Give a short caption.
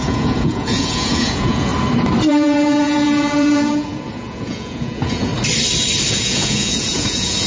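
Trains on the move: wheels rumbling and clattering on the rails.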